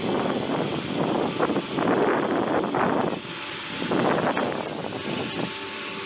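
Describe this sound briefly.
Caterpillar 320D amphibious excavator on pontoon tracks, its diesel engine running at work.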